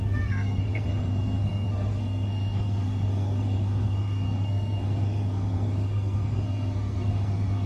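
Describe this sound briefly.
Airliner engines at takeoff power heard from inside the cabin: a loud, steady drone with a deep hum during the takeoff roll and climb.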